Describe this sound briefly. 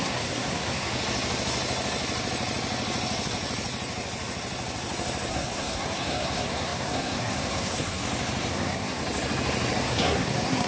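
Homemade bandsaw mill sawing lengthwise through a teak log. A steady machine drone runs under the high hiss of the blade in the wood, which swells and eases as the log is fed.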